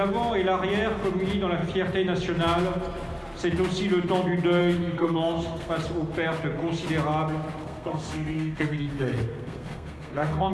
Fourneyron, Saint-Étienne, France - St-Etienne - 11/11/2017
St-Etienne - Loire
Place Fourneyron
Cérémonie du 11 novembre 2017